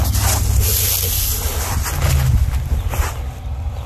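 Rustling and scraping in dry grass at a chain-link fence as signs are set down and a tiger moves close by, strongest in the first second or so, over a low steady rumble.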